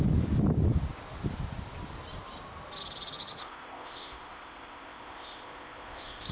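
High, thin blue tit calls: a quick run of falling notes about two seconds in, then a buzzy call and a few fainter ones. Wind buffets the microphone in the first second and again near the end, the loudest sound there.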